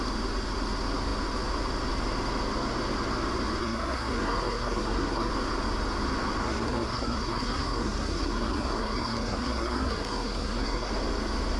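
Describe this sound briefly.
Steady car running noise heard from inside the cabin: a low engine hum and road or idle rumble, with a thin steady high-pitched tone above it.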